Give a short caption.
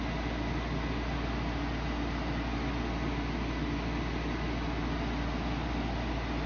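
Steady low hum with an even hiss over it, machine-like background noise with no sudden sounds.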